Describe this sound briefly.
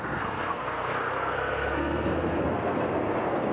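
Wind blasting across the microphone of a Yamaha YBR125 motorcycle at road speed.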